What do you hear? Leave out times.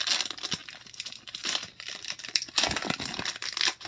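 Foil trading-card pack being torn open.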